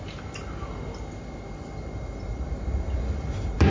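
A stainless steel travel mug set down on a wooden table: a quiet stretch, then one sharp knock near the end.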